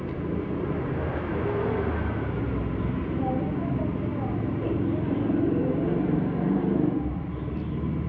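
Indistinct voices over a steady low rumble of background noise.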